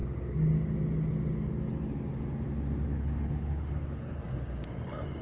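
Engine drone and road noise inside a moving vehicle's cabin at motorway speed: a steady low hum, with one short sharp click about five seconds in.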